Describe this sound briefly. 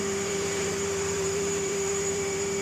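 Align T-REX 500 electric RC helicopter hovering: a steady whine from the motor and gears over the whoosh of the rotor blades.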